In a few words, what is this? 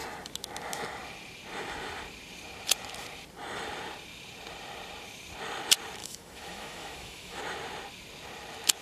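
breathing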